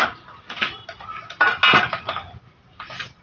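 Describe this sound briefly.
Metal clinks and knocks as a motorcycle engine is manoeuvred by hand up into its frame.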